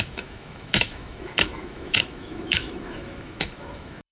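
Garden hoe chopping into stony soil: six sharp clicks about two-thirds of a second apart as the ground is loosened.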